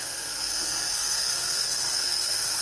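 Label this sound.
power drill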